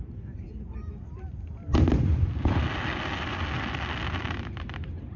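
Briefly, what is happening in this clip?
Fireworks display.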